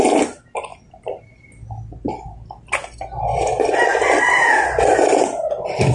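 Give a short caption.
Slurping of pork broth drunk straight from a glass bowl, with a rooster crowing in the background.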